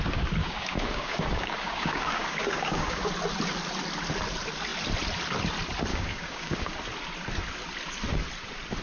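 Steady rush of a flowing mountain stream, with a hiker's footsteps knocking on the rocky trail every so often.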